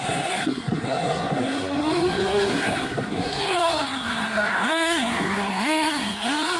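Small nitro engines of radio-controlled monster trucks revving up and down over and over, the pitch climbing sharply in several quick bursts as the trucks drive across the dirt.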